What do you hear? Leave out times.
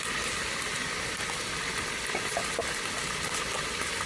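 Cleaver chopping red chillies on a wooden chopping board: irregular sharp knocks over a steady hiss.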